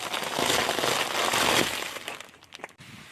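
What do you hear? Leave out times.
A car's engine running as its tyre rolls slowly over plastic and rubber toys, with sharp plastic cracks and crunches as they are crushed, and a couple of loud noisy bursts in the later part.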